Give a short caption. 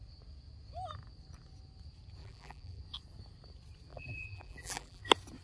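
A steady high-pitched insect drone.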